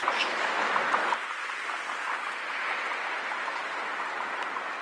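Street traffic noise: a steady hiss of passing cars and tyres. It is louder, with a few faint ticks, for the first second or so, then drops suddenly to a steadier hiss.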